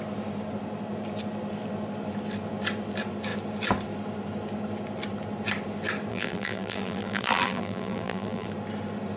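Hands and a knife handling raw poultry on a board: scattered soft clicks and taps, the loudest about seven seconds in, over a steady low hum.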